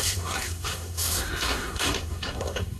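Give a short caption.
Small screwdriver driving screws into a projector's rear panel: faint, scattered clicks and scrapes.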